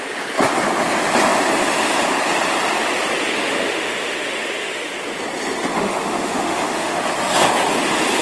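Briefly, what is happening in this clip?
Sea surf breaking and washing up the sand at the water's edge, swelling and easing as each wave comes in.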